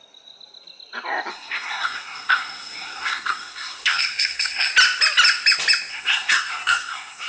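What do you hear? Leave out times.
Langur alarm calls.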